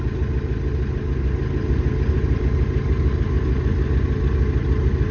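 Iveco Daily van's engine idling steadily, an even low running throb.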